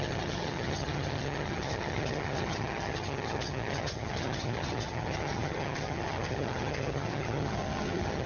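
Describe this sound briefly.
Freight train cars rolling past at speed: a steady rumble with the wheels clacking over rail joints.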